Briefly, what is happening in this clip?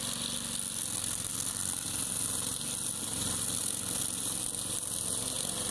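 Walk-behind wheeled string trimmer's small petrol engine running steadily under load as it cuts through tall grass, with a high hiss over the engine note.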